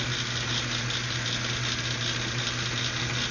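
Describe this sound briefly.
Metal lathe running steadily with a low hum, its cutting tool turning a groove into a gummy urethane longboard wheel.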